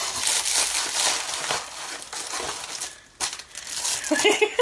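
Plastic bag of wrapped candy canes crinkling as it is handled and rummaged through, with a brief laugh near the end.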